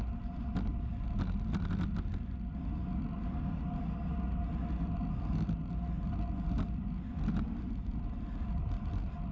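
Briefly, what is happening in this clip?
Wind rushing over a handlebar-mounted GoPro and tyre roar from a road bike on Roval Rapide CLX 50 carbon wheels ridden at about 36 km/h on asphalt. The rushing is steady, with a constant faint hum and scattered clicks.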